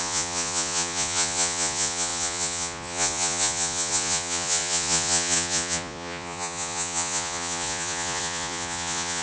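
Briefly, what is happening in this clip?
Pencil scratching on paper in quick, repeated sketching strokes.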